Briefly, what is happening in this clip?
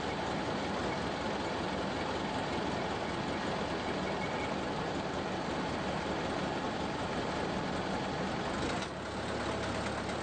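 Boat engine running steadily as the boat moves along, loud and even.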